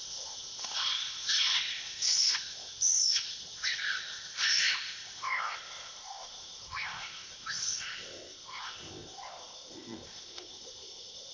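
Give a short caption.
A baby macaque squealing.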